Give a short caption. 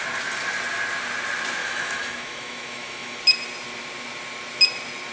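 Haas VF-3 vertical machining center.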